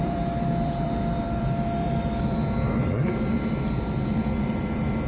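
A small three-phase brushless motor, commutated from its Hall sensors by a MOSFET driver board, running at steady speed: a constant whirring hum with a few thin steady tones over it. About three seconds in there is one short rising sound.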